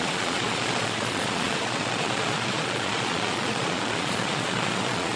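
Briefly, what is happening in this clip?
A steady, unchanging rushing noise with no distinct events.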